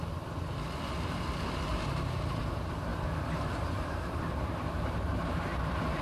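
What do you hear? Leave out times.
A motorcycle ridden at a steady pace, its engine running under a continuous rumble of wind and road noise on the bike-mounted camera's microphone.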